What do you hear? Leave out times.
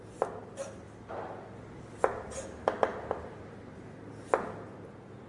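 Knife cutting a vegetable on a plastic cutting board.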